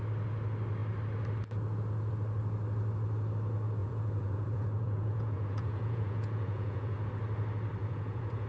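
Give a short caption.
Diesel engine of a passing motor cargo barge: a steady low drone with a noisy wash above it.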